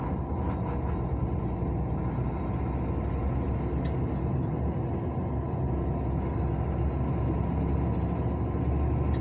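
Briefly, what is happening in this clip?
A car driving at highway speed: a steady rumble of engine and tyre noise on the asphalt.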